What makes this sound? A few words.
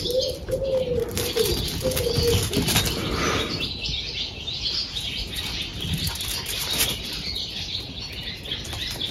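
birds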